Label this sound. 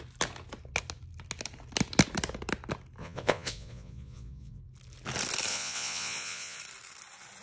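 wax beads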